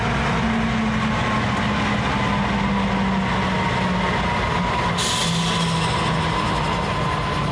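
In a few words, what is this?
freight train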